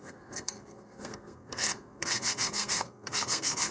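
Hand sanding the edge of a basswood rocket fin with 100-grit sandpaper on a sanding block, knocking down the sharp corner of the leading edge. A few separate scrapes, then quick back-and-forth strokes several a second from about two seconds in, with a brief pause just after three seconds.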